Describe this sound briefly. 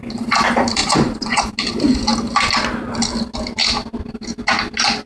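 Fingers squeezing and kneading a soft, wet white goo in a bowl of water. The squishes come as irregular sticky clicks and crackles, some of them sharp.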